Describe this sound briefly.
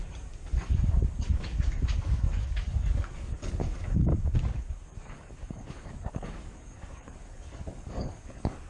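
Footsteps scuffing and knocking over a rubble-strewn concrete floor in irregular steps.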